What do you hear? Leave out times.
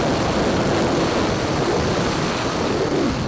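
Wind rushing over a small foam plane's onboard camera microphone, with its electric motor and propeller running.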